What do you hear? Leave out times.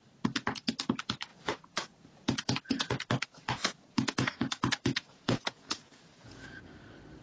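Keys of a desktop calculator being pressed in quick runs of sharp clicks while sums are added up.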